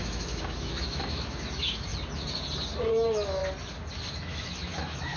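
Caged songbirds chirping with short high calls over a steady low background rumble. A brief wavering lower sound comes a little past halfway.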